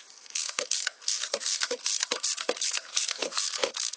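Socket ratchet wrench clicking in quick back-and-forth strokes, about three a second, starting about half a second in, as it spins out the loosened block-heater bolt on a Toyota VVT-i engine block.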